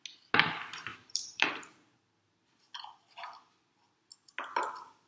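Pen writing on paper: a series of short scratchy strokes, the loudest about a half and one and a half seconds in.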